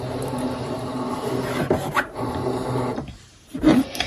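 Brother ScanNCut DX230 cutting machine scanning the mat: a steady low mechanical hum from its scan drive, which stops about three seconds in as the scan finishes.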